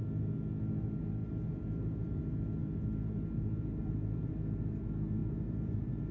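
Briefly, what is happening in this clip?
Steady drone of an Airbus A330's jet engines and rushing air heard from inside the passenger cabin, with several constant hum tones and an even level throughout.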